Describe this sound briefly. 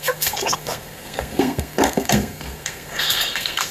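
Knocks, clicks and clatter of tools being handled on a workbench, over a faint steady hum.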